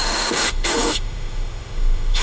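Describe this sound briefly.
Handheld power drill with a larger pilot bit boring a pilot hole through a wooden board into a wall stud.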